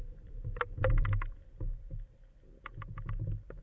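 Underwater sound heard through a speargun-mounted camera's housing: a low, patchy rumble of water noise with quick runs of sharp clicks, one about a second in and another near three seconds.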